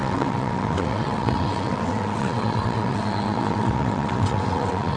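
Steady mechanical hum with a low rumble and a thin constant whine, with faint chewing and small clicks of a man eating chicken and rice by hand.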